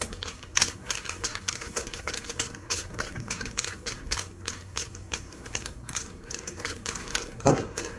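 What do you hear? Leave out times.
Screwdriver backing out the small terminal screws on a miter saw's power switch to free the wires. It makes a run of quick small clicks and ticks.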